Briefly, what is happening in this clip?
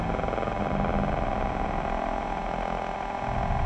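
Dense droning noise soundscape: a loud, steady hum of many held tones.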